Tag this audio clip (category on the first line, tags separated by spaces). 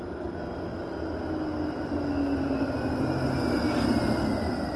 Sound effects > Vehicles
Tram Transportation Vehicle